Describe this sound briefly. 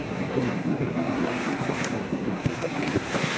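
Strong wind on the microphone and waves rushing past the hull of a sailboat under sail in rough water.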